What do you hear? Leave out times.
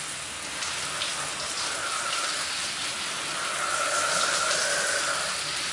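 Hot-water hose with a spray nozzle rinsing dish-soap suds off the stainless steel end of a bulk milk tank.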